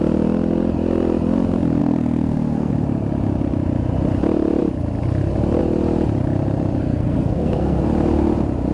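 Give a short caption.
Dirt bike engine running under load on a rough trail, its pitch rising and falling as the throttle is worked on and off.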